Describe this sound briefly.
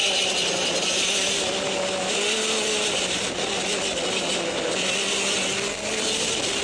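Racing go-kart engine heard from on board at speed, its pitch rising and falling with the throttle.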